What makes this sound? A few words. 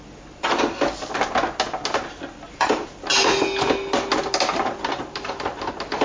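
kitchen utensils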